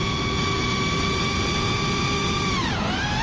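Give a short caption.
A drone's motors and propellers whining at a steady pitch over a rushing of air, recorded by the camera on board.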